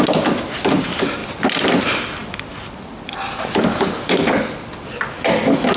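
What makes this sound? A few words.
ratchet wrench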